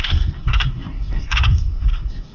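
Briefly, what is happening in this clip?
Common myna calling.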